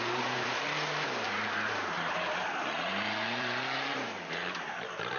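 Modified off-road 4x4 truck's engine revving hard under load, its pitch climbing and dropping in two long surges, with tyres spinning and throwing loose dirt as it claws up a steep dirt bank.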